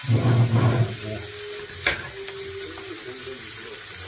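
Pork belly sizzling and crackling on a hot grill pan, with a loud low thud about half a second in and a single sharp click about two seconds in.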